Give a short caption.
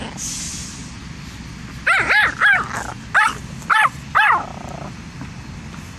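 Yorkshire terrier barking at an apple in the grass: many short, sharp, high-pitched barks in quick runs with brief pauses between them.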